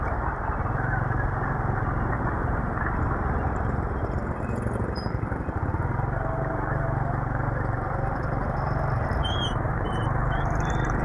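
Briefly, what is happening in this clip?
Motorcycle running steadily while being ridden along a road, engine and road noise making a continuous low hum.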